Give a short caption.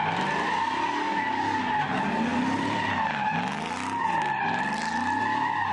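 Tyres squealing continuously on pavement as vehicles spin donuts.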